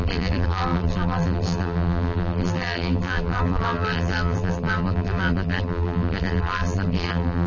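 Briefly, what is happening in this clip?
Steady low rumble of engine and tyre noise inside a moving car's cabin, with stretches of quiet talk over it.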